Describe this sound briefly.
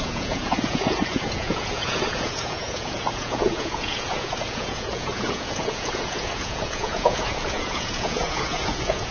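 Underwater hydrophone noise: a steady hiss of moving water with scattered faint clicks and a few brief faint squeaks.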